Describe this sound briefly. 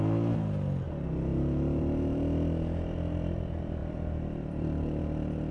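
Motorcycle engine running under way.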